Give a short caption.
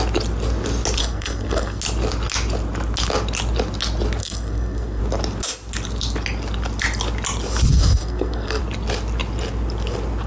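Close-up eating sounds of a man chewing and biting into a sauce-glazed fried chicken drumstick: many short, irregular mouth clicks and chewing noises.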